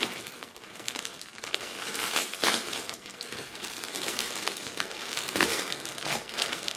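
Plastic packaging crinkling and rustling as hands open a black plastic bag and handle the plastic-wrapped items inside, with louder crackles about two and a half and five and a half seconds in.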